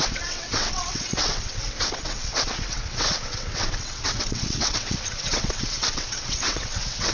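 Footsteps crunching through snow at a steady walking pace, about two steps a second.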